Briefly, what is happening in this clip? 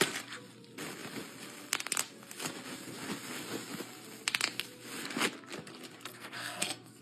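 Plastic bag and bubble wrap crinkling and rustling as they are handled and pulled off a small boxed pan, with many sharp crackles.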